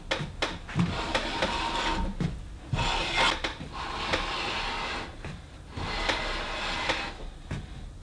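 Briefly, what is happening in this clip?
Veritas bevel-up jointer plane shaving the edge of a white oak board in long strokes, about seven passes with short pauses between. The passes clean up machine-jointer marks to make the edge ready for a glue joint.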